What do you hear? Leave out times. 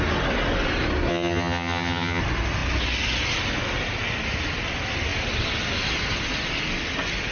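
Street traffic: a car passing on a wet road.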